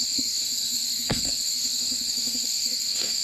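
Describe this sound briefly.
A steady, high-pitched insect chorus.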